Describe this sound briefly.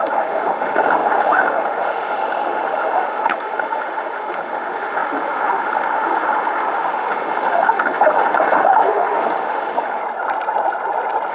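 Underwater sound of scuba divers breathing through their regulators.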